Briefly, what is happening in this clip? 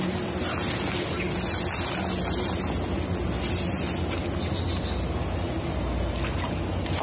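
Steady high-pitched drone of insects.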